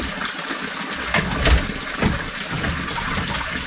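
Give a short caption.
Steady running water.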